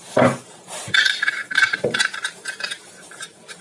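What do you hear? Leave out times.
Plywood jig pieces being handled, knocking on a wooden workbench, with light metal clinks and a brief ringing from the steel threaded rod and fittings. The knocks come in scattered bursts.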